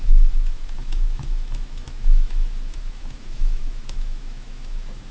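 A pen stylus tapping and clicking on a drawing tablet as formulas are handwritten, in light, irregular clicks over a steady low hum.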